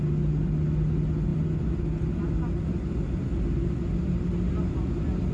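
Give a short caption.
Boeing 737-700 with its CFM56 engines at taxi power, heard from inside the cabin.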